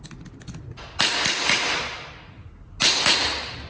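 Hammer blows: three quick, sharp strikes about a second in and two more near the end, each trailing off over about a second.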